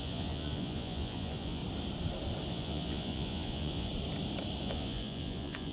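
Steady, high-pitched, unbroken drone of cicadas, over a low rumble of wind on the microphone.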